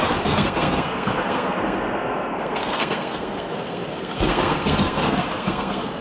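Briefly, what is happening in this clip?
Thunderstorm.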